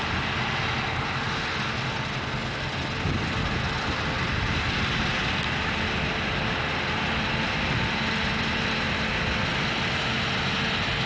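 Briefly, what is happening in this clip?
Claas Lexion combine harvester on Terra Trac tracks running under load while cutting wheat.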